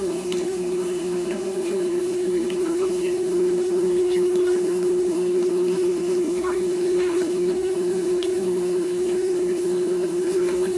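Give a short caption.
Steady hum of a reef aquarium's pump running, one unchanging pitch with a few weaker lower tones beneath it, and scattered faint ticks.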